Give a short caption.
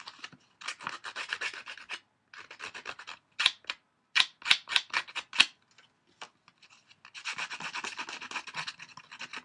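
Prima distressing tool's razor blade scraping along paper edges to fray them.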